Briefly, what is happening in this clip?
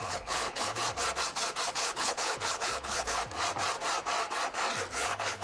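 80-grit sandpaper on a hand sanding block rubbing over hardened lightweight body filler on a carbon-fibre rowing shell hull.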